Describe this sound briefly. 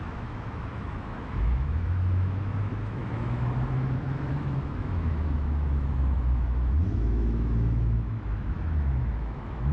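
City street traffic: cars and trucks driving past.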